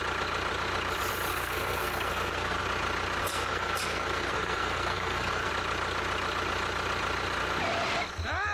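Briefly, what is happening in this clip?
A small motor or engine running steadily with an even drone.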